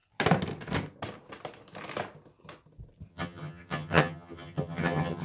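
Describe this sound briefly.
Plastic toy kitchen being handled: a run of knocks and clatters as the toy oven door and its rack are pulled open and toy food is pushed inside.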